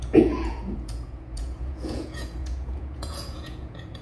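Metal spoon clinking and scraping against a ceramic soup bowl: one sharp clink about half a second in, then lighter taps and scrapes.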